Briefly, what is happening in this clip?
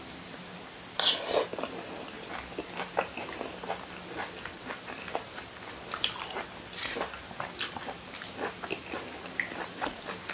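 Close-up eating sounds of a person chewing and smacking on soft, soy-braised salmon head, with many small wet clicks.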